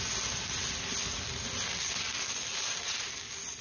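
Butter and olive oil sizzling steadily on the hot steel top of a 17-inch Blackstone griddle as a block of butter is smeared across it.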